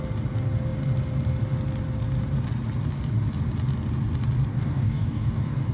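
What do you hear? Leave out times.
Banana-leaf-wrapped fish parcel frying in hot oil in a pan: a steady sizzling hiss with faint pops, over a low steady hum.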